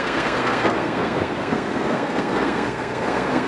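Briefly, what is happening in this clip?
Racing kart's engine running at speed on track, heard from an onboard camera, with wind noise on the microphone; a steady, dense sound without breaks.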